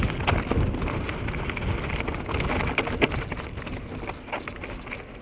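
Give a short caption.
Mountain bike rolling fast down a rocky trail: tyres rumbling and the bike rattling with frequent sharp knocks over rock and loose stones, under steady wind buffeting on the mounted camera's microphone.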